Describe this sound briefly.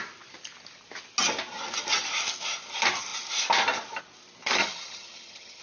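A pancake sizzling in a metal frying pan while a spatula scrapes and knocks against the pan as the pancake is flipped.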